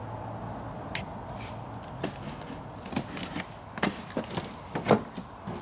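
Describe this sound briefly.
A cardboard shipping box being handled on a workbench: scattered knocks, scuffs and clicks as it is moved and set down.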